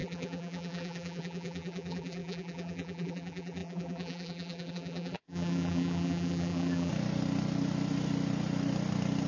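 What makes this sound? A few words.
concrete mixer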